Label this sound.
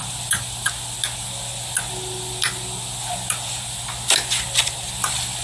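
slime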